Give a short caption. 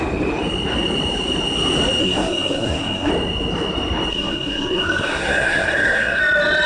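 New York City subway train pulling into an underground station.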